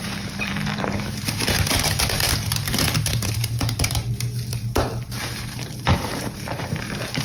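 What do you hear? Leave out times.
Soapy sponges squeezed and kneaded by gloved hands in a basin of thick suds, with wet squelching in irregular swells and a few sharp clicks.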